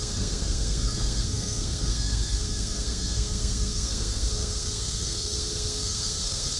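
Steady high-pitched chorus of insects, even and unbroken, over a low outdoor rumble.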